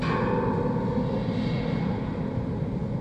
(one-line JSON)
{"title": "construction fence in the wind, Vienna", "date": "2011-08-10 11:50:00", "description": "contact mics on a construction fence", "latitude": "48.22", "longitude": "16.40", "altitude": "158", "timezone": "Europe/Vienna"}